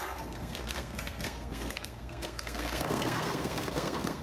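Plastic bag of frozen meatballs crinkling as it is pulled open, then, from about three seconds in, the meatballs tumbling out and clattering into a disposable aluminium foil pan.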